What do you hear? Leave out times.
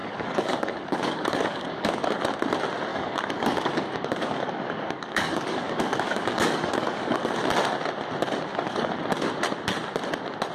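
A dense, unbroken barrage of fireworks and firecrackers going off on all sides: countless bangs and crackles overlapping with no pause.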